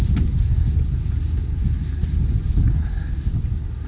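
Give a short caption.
Wind buffeting the microphone: a loud, uneven low rumble throughout.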